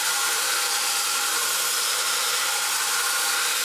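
Belt grinder running with a forged steel bar pressed against the abrasive belt: a steady hiss of belt on steel with a faint whine, as the outer layer is ground away.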